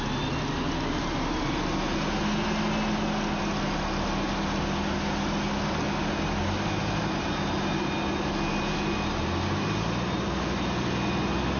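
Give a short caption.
Tractor engine running close by.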